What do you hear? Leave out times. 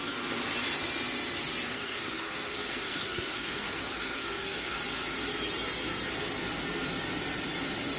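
Carpathian SMSA 110 semi-automatic horizontal band sawmill running steadily, a strong high hiss over a motor hum, as its saw head travels along the rails.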